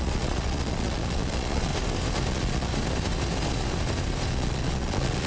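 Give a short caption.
1973 Triumph Tiger's parallel-twin engine running on the move.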